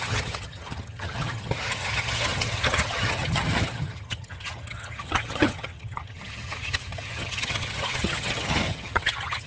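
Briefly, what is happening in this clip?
Hands splashing and squelching in shallow muddy water, in spells, with a few sharp clicks and the rustle of water hyacinth plants being pulled.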